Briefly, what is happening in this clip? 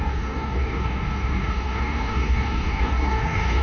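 Two Taiwan Railways electric locomotives, an E200 and an E300 class, running light and coupled together as they approach. A low rumble carries several steady humming tones, and it grows gradually louder.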